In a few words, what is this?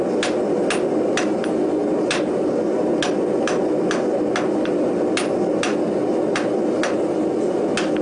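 hammer and anvil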